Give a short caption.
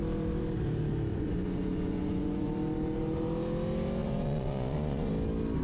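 Aprilia RSV4 Factory's 1099 cc V4 engine pulling through the gears, its pitch climbing and dropping several times.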